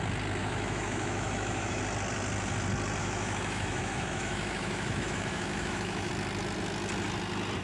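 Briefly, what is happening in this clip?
Mahindra 415 tractor's diesel engine running steadily under load while its rear rotavator tills the soil.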